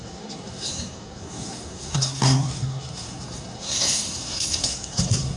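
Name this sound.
gun parts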